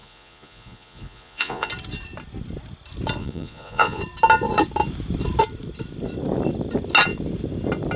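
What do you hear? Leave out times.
Metal clinks and clanks as the cast-iron lid goes onto a hanging Dutch oven and the lid lifter and hanging chain are handled.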